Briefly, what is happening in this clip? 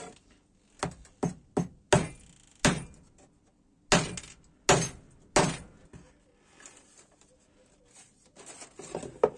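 Hammer driving small nails into the wooden shelf pieces.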